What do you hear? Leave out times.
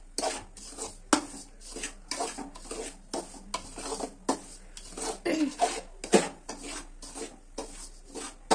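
Metal spoon scraping and knocking against a metal kadai while semolina and coconut powder are stirred as they roast on a low flame.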